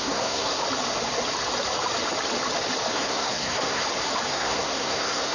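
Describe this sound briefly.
Small rocky stream flowing and splashing over stones: a steady rush of water.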